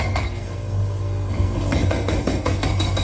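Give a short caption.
Yanmar mini excavator's diesel engine running steadily while its hydraulic breaker hammers rapidly into a brick-and-concrete wall.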